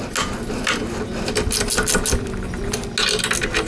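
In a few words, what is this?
ratchet wrench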